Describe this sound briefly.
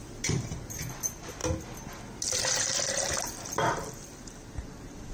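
Water poured from a glass into a plastic mixer-grinder jar onto curd, in separate pours. There are a few sharp knocks between them.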